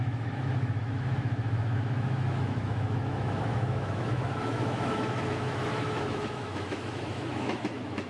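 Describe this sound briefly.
A State Railway of Thailand passenger train passes close by. First comes a loud, steady drone from the diesel locomotive's engine as it approaches.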